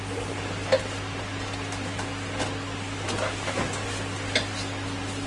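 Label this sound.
plastic parts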